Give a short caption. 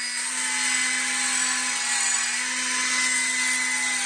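Nitto Kohki pneumatic belt sander running on compressed air: a steady whine over a strong hiss as its abrasive belt sands metal.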